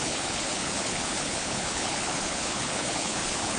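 Brown floodwater pouring over a low dam's crest and churning in the rapids below: a steady, unbroken rush of water.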